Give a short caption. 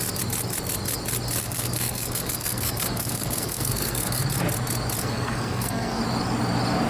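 Crickets chirping in an even, pulsing chorus over a low steady hum.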